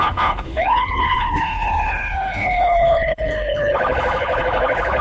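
Police car siren: a few short blips, then a tone that sweeps up and slowly falls for about three seconds. About four seconds in it switches to a rapid pulsing warble, over a low rumble of traffic.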